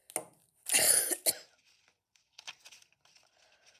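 A person coughs once, loudly, about a second in, after a brief catch of breath, followed by faint paper crackles.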